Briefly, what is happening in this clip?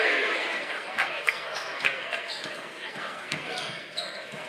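A basketball being dribbled on a hardwood gym floor, with scattered single bounces in a large, echoing hall.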